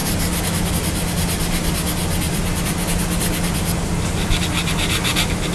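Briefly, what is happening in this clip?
Sanding stick rubbed in rapid back-and-forth strokes over the edge of a white plastic model-kit part, smoothing it. Two bouts of sanding.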